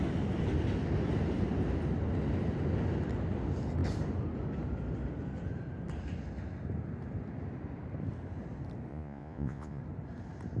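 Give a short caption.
Elevated subway train passing on the el.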